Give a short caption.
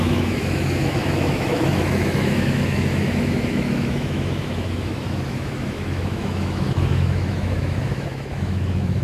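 Engine of a slowly moving vehicle heard from on board, running steadily with its pitch stepping up and down as it speeds and slows, over road and wind noise.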